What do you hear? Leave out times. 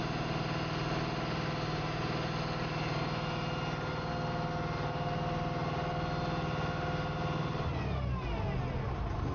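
Tractor engine running under load, driving a Siloking feed mixer wagon as it unloads feed. The revs drop.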